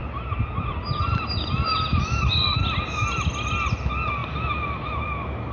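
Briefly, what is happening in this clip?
Birds calling.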